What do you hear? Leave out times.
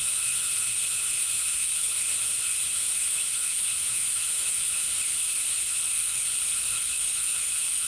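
Stan's NoTubes NEO rear hub freewheeling on a coasting bicycle wheel: its freehub ratchet clicks in a fast, even buzz that slowly drops in pitch as the wheel slows.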